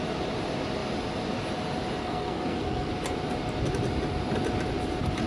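Air handler running: a steady noise of blower and moving air with a thin steady tone in it. A few light clicks and knocks come in the second half, the loudest just before the end.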